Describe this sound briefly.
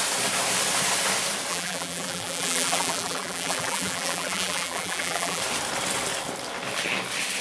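Dyson ball upright vacuum cleaner running with a steady motor hum while sucking up a pile of small hard plastic bits and glitter, with a dense crackling rattle of debris going up the machine that swells and fades as the head passes over the pile.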